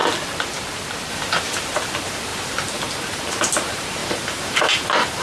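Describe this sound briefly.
Light plastic clicks and taps from small plastic parts being handled and fitted together.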